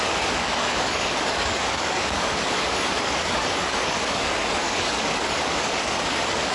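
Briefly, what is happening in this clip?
River water rushing over rocks and through shallow rapids: a steady, even rush that does not change.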